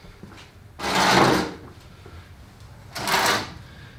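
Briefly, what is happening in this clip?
Handling noises as a walk-behind lawn mower is tipped back onto its wheels from its side on a concrete floor beside plastic crates.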